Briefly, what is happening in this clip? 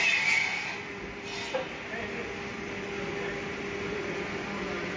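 Steady machine hum.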